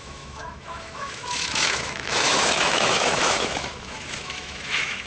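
Alpine skis carving and scraping across packed snow as a racer turns through the gates. The scrape swells loudest in the middle and surges briefly again later, and there is a single sharp click near the end.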